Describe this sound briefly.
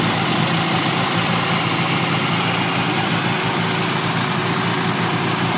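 Classic Mini's A-series four-cylinder engine idling steadily with the bonnet open.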